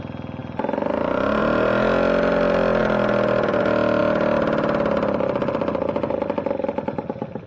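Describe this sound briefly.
1939 Elto Pal 0.9 hp two-stroke outboard motor spun over by a cordless drill on the flywheel nut.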